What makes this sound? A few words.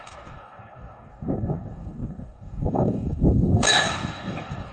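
steel gong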